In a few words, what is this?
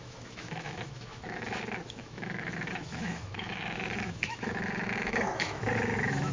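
puppy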